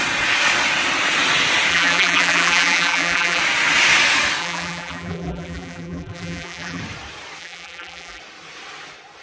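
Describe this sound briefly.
Handheld steam cleaner hissing as its wand jets steam onto a mattress.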